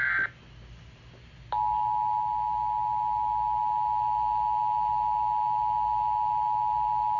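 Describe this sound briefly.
Emergency Alert System broadcast heard over an FM radio.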